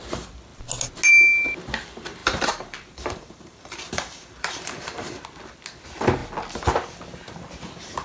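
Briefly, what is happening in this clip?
Hands handling and turning over a shrink-wrapped cardboard box, with irregular rubbing, crinkling and light knocks.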